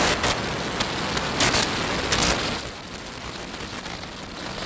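Super Heavy booster's 33 Raptor methane engines firing at liftoff: a loud rushing noise with crackle that drops in level about three seconds in and carries on more quietly.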